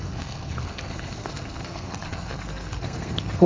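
Thick chicken korma gravy simmering in a non-stick wok, a steady soft bubbling with faint crackles. This is the final stage of cooking, with the water cooked off and the gravy thickened.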